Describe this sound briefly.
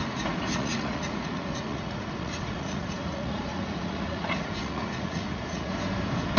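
Cat crawler excavator's diesel engine running steadily while it digs.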